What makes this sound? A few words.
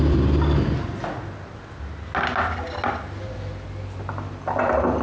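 spoon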